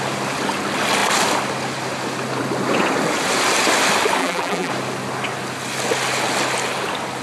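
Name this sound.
waves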